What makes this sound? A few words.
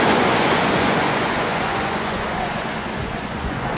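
ocean waves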